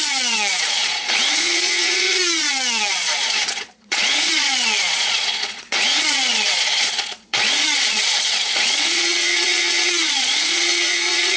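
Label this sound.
spice grinder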